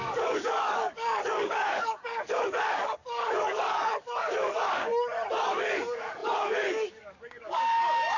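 A team of young men in a huddle shouting a chant together, in bursts about once a second. After a short break near the end, they join in one long, held group yell.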